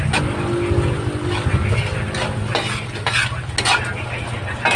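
Metal spatula stirring and scraping thick shrimp paste around a metal wok, with a series of sharp scrapes against the pan, most of them in the second half, over the steady simmering of the paste.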